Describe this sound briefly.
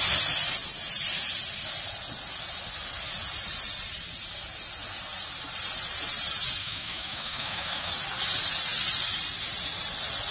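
Narrow-gauge steam locomotive hissing loudly with escaping steam.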